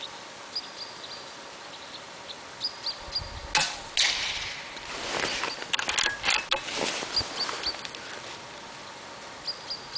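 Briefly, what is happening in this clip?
Weihrauch HW100 .22 pre-charged air rifle being fired.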